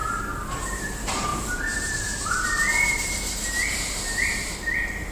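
A person whistling a tune: a string of about a dozen short notes that step between different pitches.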